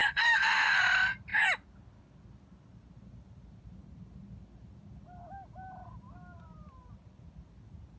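A red junglefowl rooster gives one loud crow: a short first note, a long middle note and a short, clipped last note. A second, much fainter crow follows about five seconds later.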